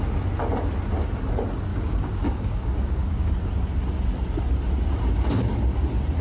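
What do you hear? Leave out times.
Heavy earthmoving machinery working rock: a steady deep diesel rumble with scattered metallic clanks and knocks.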